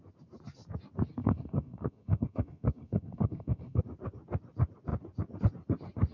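The flat back of a chisel rubbed in quick short back-and-forth strokes on wet 2500-grit abrasive film stuck to a flat plate, with a soft rasp on each stroke, several a second. The strokes grow firmer after about a second. This is the final polishing stage of flattening the chisel's back, working the shine up to the cutting edge.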